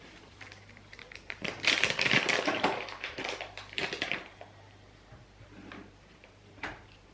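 Plastic cat-treat pouch crinkling and rustling as it is handled and opened for treats, loudest for a couple of seconds near the middle, then fainter crackles and one sharp click near the end.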